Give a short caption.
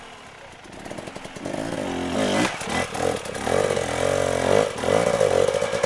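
Hard enduro motorcycle engine revving in repeated bursts, its pitch rising and falling as the bike is worked up a steep rock climb.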